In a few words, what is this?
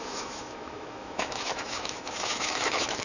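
packaging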